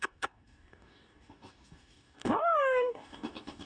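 A goat kid bleating once, a single high call about two and a half seconds in that rises and then falls in pitch. A few sharp clicks come in the first half second.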